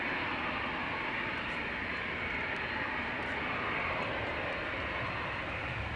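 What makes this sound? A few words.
jet engine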